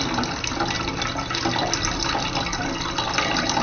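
A thin stream of water pouring onto wet, leafy bathua greens in a stainless steel bowl: a steady splashing patter with small crackles as the water hits the leaves.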